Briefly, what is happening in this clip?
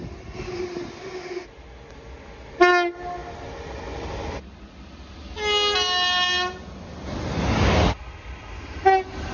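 British passenger trains passing through a station at speed and sounding their horns, in short clips cut one after another.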